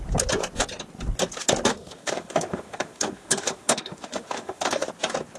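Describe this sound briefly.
Ratchet wrench clicking in quick, irregular runs while tightening a bolt that mounts the body to the frame.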